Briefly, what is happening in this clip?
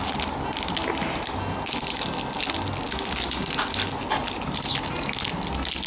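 Sour candies being chewed and crunched close to the microphone, in many short, irregular cracks, with the crinkle of small plastic candy wrappers being opened.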